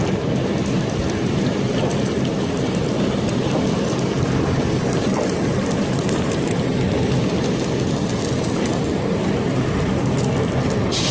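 Sealcoat spraying equipment running steadily, with sealer hissing out of the hand-held spray wands onto the asphalt. A short, loud rustle about ten and a half seconds in.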